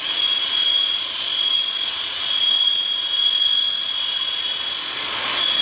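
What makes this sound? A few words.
table saw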